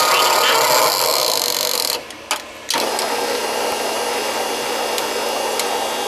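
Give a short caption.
Flatbed film editing table running, its motor and spinning film platters making a steady mechanical whir.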